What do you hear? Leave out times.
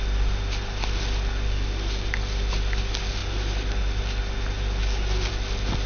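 Steady low electrical hum with faint, scattered clicks and soft rustling of a metal crochet hook working yarn in short stitches.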